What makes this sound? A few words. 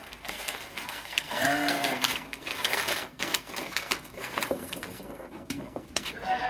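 goat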